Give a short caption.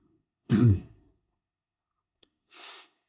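A man's voice close to the microphone: two short spoken syllables.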